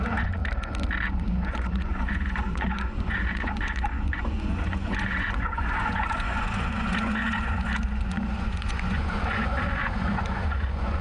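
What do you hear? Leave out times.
Wind buffeting an action camera mounted on a fast-moving camera car, over car engine and tyre noise on a wet race track.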